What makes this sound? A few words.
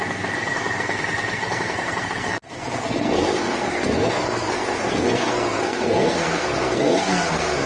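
motorcycle engine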